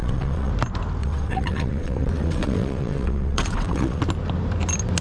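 Metal clanks and rattles of a lorry trailer's rear-door locking bar being swung over and latched by hand, several sharp knocks scattered through. Under them runs the steady low hum of the truck's diesel engine idling.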